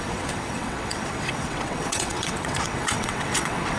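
A handful of light, sharp clicks and taps in the second half as gloved hands work at the pad hardware on a rear disc brake caliper bracket, applying grease.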